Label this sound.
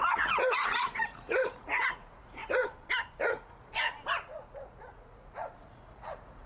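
dog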